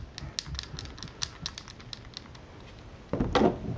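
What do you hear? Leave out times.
Dry cat kibble rattling in a small dish as it is shaken, in quick bursts of clicks.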